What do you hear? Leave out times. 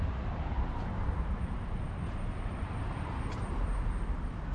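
Road traffic: cars passing on a multi-lane street, tyre and engine noise swelling and fading as each goes by over a steady low rumble.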